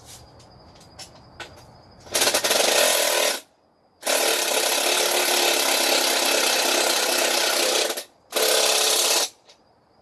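A power tool running in three bursts: a short one, one of about four seconds, and a short one near the end.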